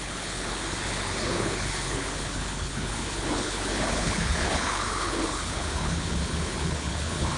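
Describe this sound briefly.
High-pressure washer wand spraying a car's bodywork: a steady hiss of the water jet that swells and eases as the spray moves across the panels, over a low steady hum.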